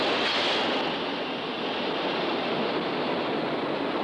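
Steady roar of a fishing ship's engine-room machinery running ahead, with a brighter hiss over the first second that fades away.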